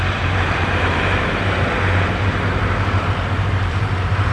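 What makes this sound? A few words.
tractor engine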